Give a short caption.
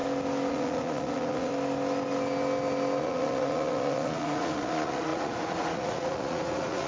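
A 45-foot Hatteras sport-fishing boat's engines running underway.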